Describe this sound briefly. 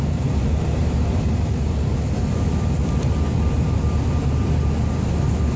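Steady low rumble of a passenger airliner's engines and rushing air, heard from inside the cabin.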